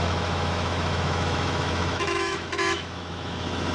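Sonalika DI-50 RX tractor's diesel engine running steadily as the tractor drives, with two short horn toots a little over two seconds in.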